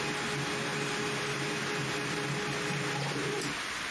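Stepper motors of a DIY CNC router driving an axis as it is jogged from an SMC5-5-N-N offline controller: a steady, slightly pulsing hum with a higher whine on top, which cuts off just before the end when the move finishes.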